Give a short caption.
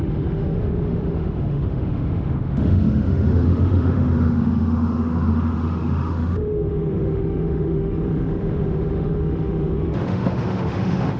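High-performance offshore powerboat engines running hard at speed, with wind buffeting the microphone and water rushing past the hull.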